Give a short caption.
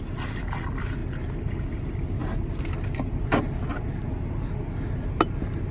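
Water poured from a plastic gallon jug into a stainless steel tumbler packed with ice.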